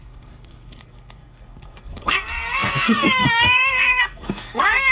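Cat yowling in protest as its treat stick is pulled away. One long, wavering meow starts about two seconds in, and a shorter meow comes near the end.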